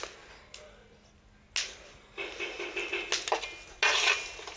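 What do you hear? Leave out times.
Smouldering dry banana peels being turned over with a stick on an iron sheet.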